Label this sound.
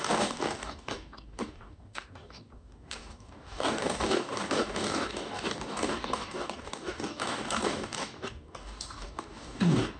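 chewing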